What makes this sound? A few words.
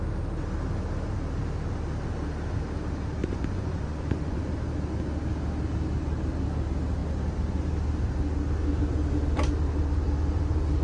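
machinery hum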